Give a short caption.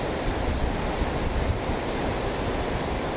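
Lidder River, a fast, shallow mountain river, rushing over a stony bed in white-water rapids: a steady, unbroken wash of water noise.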